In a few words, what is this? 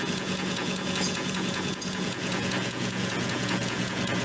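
press machine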